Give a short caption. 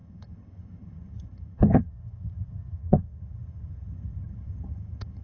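Handling noise from a camera moving against the rough stone walls of a narrow shaft.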